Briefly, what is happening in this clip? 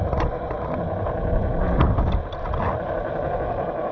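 Underwater sound picked up by a submerged GoPro: a steady, muffled hum with many sharp, irregular clicks scattered through it.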